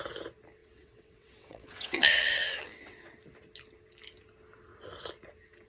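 A person drinking from a tumbler in sips and swallows, the loudest about two seconds in, over a faint steady hum.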